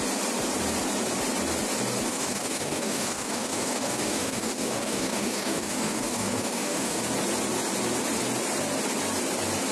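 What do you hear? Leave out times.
Steady rush of wind and road noise inside a bus cabin travelling at highway speed.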